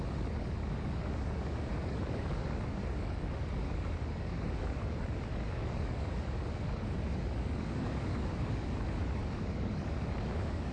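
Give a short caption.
Cessna 172 in steady cruise flight, heard from a wing-mounted camera: a constant rush of wind over the microphone with the low, even drone of the engine beneath it.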